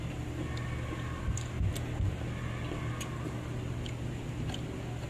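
Mouth sounds of a person chewing mango: a few scattered faint wet clicks and smacks, with a cluster of soft low thumps around two seconds in.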